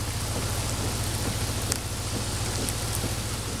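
Steady rain falling, with a few sharp drop ticks over it and a steady low hum underneath.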